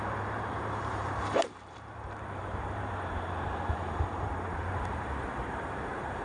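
A golf iron striking a ball off the tee: one sharp crack about one and a half seconds in, over a steady outdoor hiss.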